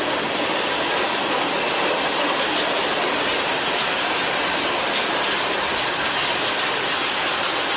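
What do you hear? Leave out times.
Freight train's boxcars rolling past close by.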